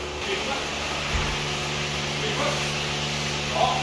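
A steady mechanical hum made of several fixed tones, with a single low thump about one and a half seconds in.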